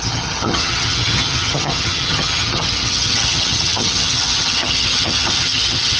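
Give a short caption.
Sliced pork frying in sesame oil in an aluminium yukihira pan.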